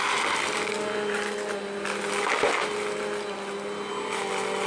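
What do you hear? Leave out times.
Bissell PowerForce Compact upright vacuum cleaner running on carpet, its motor a steady hum, with several loud bursts of crunching and crackling as it sucks up dry debris, plus a few sharp clicks of hard bits hitting inside.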